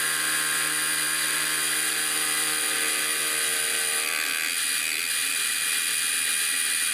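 Grizzly benchtop mini mill running, its end mill cutting into aluminum stock with a steady motor whine.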